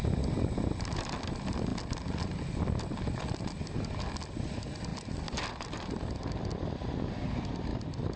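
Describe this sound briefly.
Wind rushing over the microphone, mixed with road noise, while riding along a concrete road. The sound is a steady rumble with no breaks.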